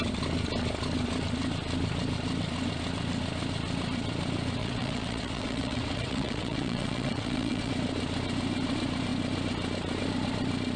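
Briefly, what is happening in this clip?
Engine of a small two-seat ground-effect craft running steadily at low throttle just after starting.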